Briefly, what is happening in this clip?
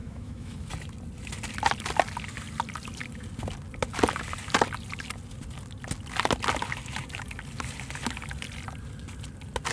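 Water sloshing and dribbling in a basin as hands squeeze and crumble soaked sand-cement lumps, with irregular crunches and small splashes as grit and pieces break off and drop in.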